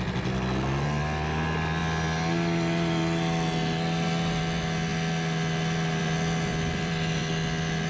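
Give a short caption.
Polaris Sportsman 90's 90cc two-stroke engine pulling the quad along, running on its freshly cleaned and reinstalled original Mikuni carburetor.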